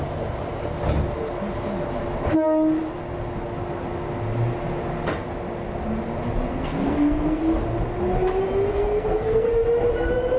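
Ex-Tokyu 7000-series electric train pulling away from a station, heard from the cab, with a short horn toot about two seconds in. The traction motors then set up a whine that rises steadily in pitch as the train gathers speed, over the running noise of the wheels on the track. A level-crossing bell starts ringing near the end.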